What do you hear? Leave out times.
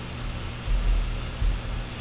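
A few faint, scattered computer keyboard keystrokes over a low steady hum.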